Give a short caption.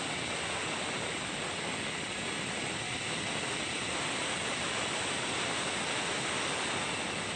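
Tong Cheng band sawmill running and sawing a balsa log.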